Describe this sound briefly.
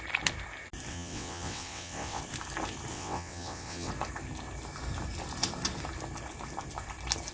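Spicy seafood soft tofu stew boiling in a pot, with many small bubbling pops.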